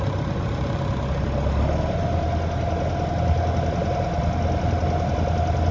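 A sailing ketch's engine running steadily under way with its sails still furled, a steady low rumble with a tone that rises slightly in pitch about one and a half seconds in.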